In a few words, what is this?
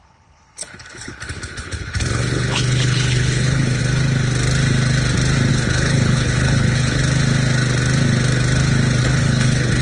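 pump engine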